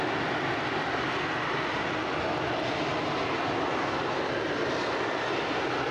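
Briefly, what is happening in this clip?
AV-8B Harrier II's Rolls-Royce Pegasus vectored-thrust turbofan running at hover thrust.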